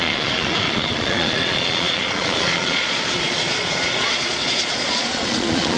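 Twin-engine wide-body jet freighter passing low overhead on final approach, gear down: a loud, steady jet roar with a thin high whine over it.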